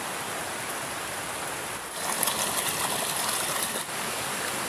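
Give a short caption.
Steady rushing outdoor background noise with no clear source.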